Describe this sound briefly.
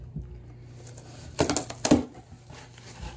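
Scissors cutting and scraping along the packing tape on a cardboard box, in scattered sharp clicks and scrapes.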